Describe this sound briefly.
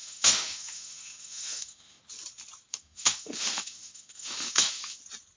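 Footsteps crunching through dry leaf litter and brushing through undergrowth, uneven, with several sharp snaps among them.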